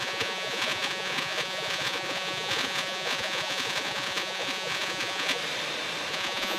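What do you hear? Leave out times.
Boeing 787's Rolls-Royce Trent 1000 turbofans at low taxi thrust, a steady jet whine with a thin high tone over it as the airliner taxis in toward the gate.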